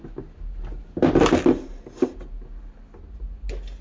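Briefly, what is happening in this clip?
Plastic takeout containers clattering, and food scraps knocked out of a clear plastic tray into a compost bin.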